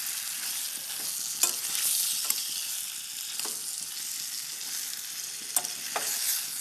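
Sliced tomatoes, onions, ginger and green chillies sizzling in butter in a steel pan, cooking down until soft, while a steel spoon stirs them. The spoon clinks sharply against the pan a handful of times.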